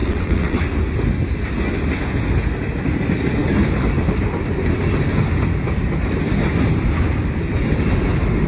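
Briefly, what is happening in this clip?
Freight train cars, boxcars and covered hoppers, rolling past close by: a steady, loud noise of steel wheels running on the rails.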